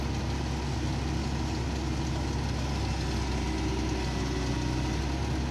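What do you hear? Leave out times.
Hitachi crawler excavator's diesel engine running steadily, an even drone with no big change in speed.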